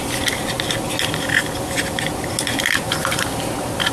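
Irregular sharp clicks and light scrapes of hard plastic being handled as a thin coax antenna cable is pushed into the module bay of a Turnigy 9X RC transmitter.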